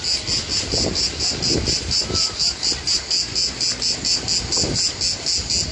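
Insects chirping in a fast, steady pulse, about six chirps a second, with a few soft low thumps.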